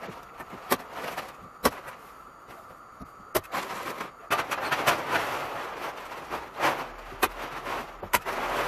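Plastic film rustling and crinkling as a sheet of vapour barrier is stretched and pressed up against ceiling joists, with sharp clicks at irregular intervals.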